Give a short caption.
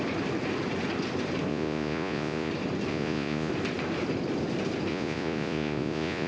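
Eidal Model 100 vertical grinder, a belt-driven machine powered by a 100 hp electric motor, shredding wood. It makes a loud, steady grinding noise full of small clicks and knocks as chips are thrown out of the discharge chute.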